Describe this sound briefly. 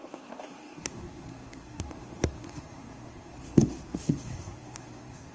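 Small plastic clicks and taps from fingers handling a Nendoroid figure as its head parts are pulled off and fitted back. A few sharp clicks are spread through.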